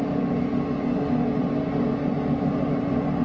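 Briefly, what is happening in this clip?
Radial arm crosscut saw with a 30-degree cutter running and cutting sawtooth grooves across oak, its motor a steady hum.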